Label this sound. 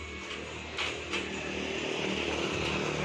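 vehicle engine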